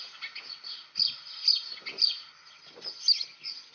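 House sparrow chirping: a recording of short, repeated high chirps, roughly two a second, the plain "pío pío" call of the species.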